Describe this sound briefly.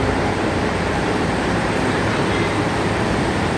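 A standing train running steadily: a low engine drone under an even hiss, with no change in level.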